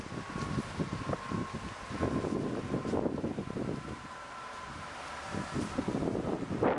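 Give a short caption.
Wind buffeting the camera microphone in irregular gusts.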